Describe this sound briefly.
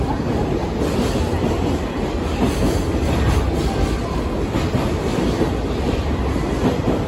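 Freight train's container flatcars rolling past at speed: a loud, steady rumble of wheels on rail with repeated clickety-clack over the rail joints.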